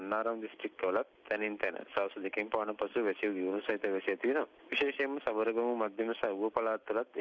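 Only speech: a man talking over a telephone line, the voice thin and narrow-band.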